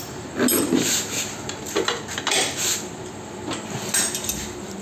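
A handful of irregular metal clinks and knocks from spanners and bolts being worked on the ATV's engine bed, the sharpest one a little past four seconds in.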